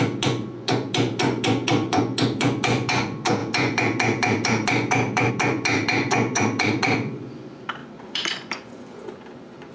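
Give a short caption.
Hand ratchet wrench tightening the spindle nut on a front disc brake hub.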